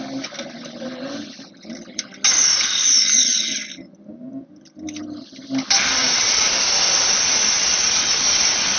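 Angle grinder cutting into a concrete block wall: a short cut of about a second and a half, then a longer cut of about five seconds, its whine falling as it winds down near the end.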